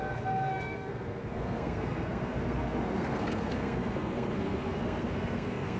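MBTA Red Line subway train standing at the platform. A short tone signal sounds for about a second, and a clatter of the doors shutting comes about three seconds in, over the train's steady motor and ventilation noise.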